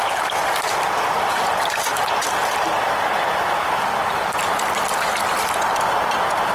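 Steady outdoor hiss of wind over water and reeds, with a few scattered light clicks and knocks, a cluster of them about one and a half seconds in, as an angler handles his rod and tackle on the bank.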